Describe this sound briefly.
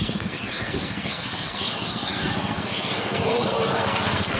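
Small birds chirping and twittering over outdoor rural ambience.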